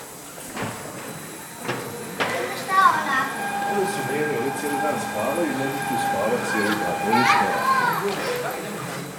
Zagreb, Varsavska - destruction of a pedestrian zone
borers, reactions of rare pedestrians
City of Zagreb, Croatia, 25 July